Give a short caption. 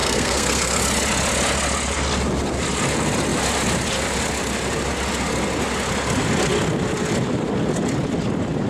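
Diesel-electric locomotive 48s33, a 48 class, passing close by while running light engine.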